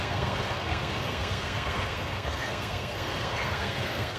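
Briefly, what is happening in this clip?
Coal train's open-top hopper cars rolling past in a steady stream: the continuous rumble and rattle of steel wheels on the rails.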